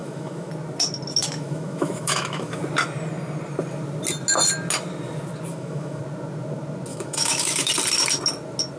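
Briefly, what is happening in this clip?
ABU Ambassadeur 2500C baitcasting reel with a Brimo spool on bearings, tuned to run with as little oil and drag as possible.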